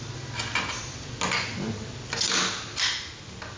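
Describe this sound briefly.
Small plastic parts of a bicycle computer kit being handled and set down on a table.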